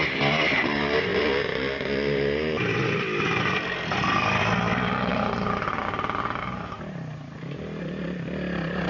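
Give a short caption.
Dirt bike engines revving up and down as bikes ride past on a dirt trail, the pitch rising and falling with the throttle, loudest as each bike passes close by.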